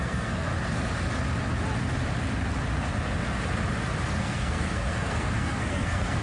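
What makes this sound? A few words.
boat engine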